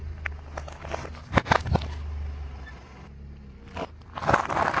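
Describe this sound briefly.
Car tyre slowly rolling over and crushing brittle objects.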